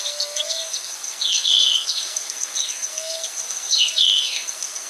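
Wild birds chirping in quick down-sweeping calls, loudest in two brief bursts about one and a half and four seconds in, over a steady high insect trill. A faint low whistled note comes twice.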